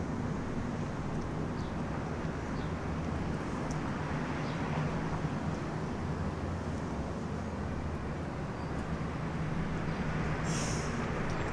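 City street traffic noise: a steady low hum of vehicle engines and passing tyres, with a short hiss about ten and a half seconds in.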